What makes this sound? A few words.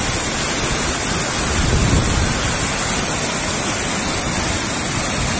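waterfall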